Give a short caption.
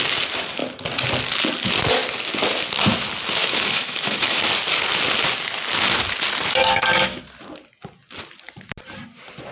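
Shiny metallic foil gift wrap crinkling, crackling and tearing as it is pulled off a gift box by hand.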